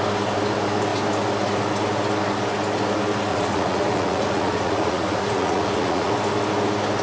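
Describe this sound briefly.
Tap water running steadily into a sink and splashing into standing water, over a steady low hum.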